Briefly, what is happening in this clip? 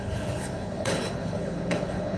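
Metal spatulas scraping over a frozen steel rolled-ice-cream pan as chocolate ice cream is pushed up into rolls, with several sharp metal clinks of the blade on the pan.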